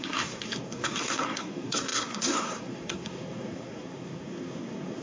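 Stiff paper index cards being handled and flipped over: a run of papery clicks and rustles, with three sharper snaps close together about two seconds in.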